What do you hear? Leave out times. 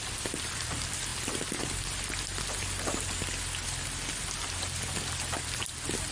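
Steady rain falling, with many separate drops tapping close by.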